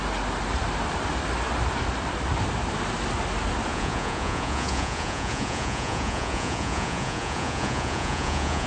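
Heavy rain during a downpour, heard as a steady, even hiss of noise.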